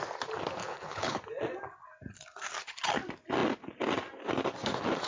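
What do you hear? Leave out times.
Close-miked crunching and chewing of crunchy fried snack sticks (Slim Jim Fire Fries), many sharp bites in quick succession, with the snack bag crinkling as a hand reaches into it.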